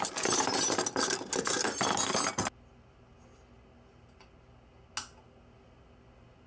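A loud, dense clatter of hard objects that cuts off suddenly a little under two and a half seconds in. Then near silence, with a faint tick and a single sharp click about four and a half seconds in.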